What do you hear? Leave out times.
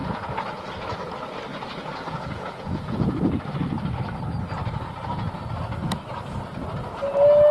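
Steam locomotive hauling a passenger train, its exhaust beats coming and going.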